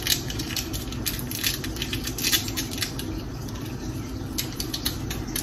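Dry seasoning crumbled and rubbed between the fingers, an irregular light crackling and rustling, over a low steady hum.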